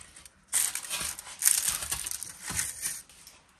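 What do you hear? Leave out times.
Metal baking trays scraping and clattering as they are slid across the floor of a wood-fired brick oven and set down, in several separate bursts.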